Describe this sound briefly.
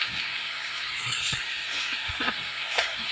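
Light rain falling.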